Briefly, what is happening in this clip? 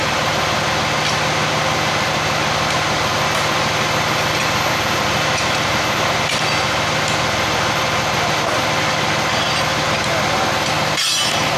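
Heavy construction machinery engines running steadily, with scattered knocks and clinks of steel tie tongs and wooden railroad ties being shifted into place.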